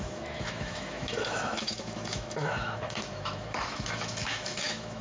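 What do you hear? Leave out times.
Scattered small clicks and light metallic clatter from handling an iPad and a small metal SIM-eject tool as the SIM tray is pulled out.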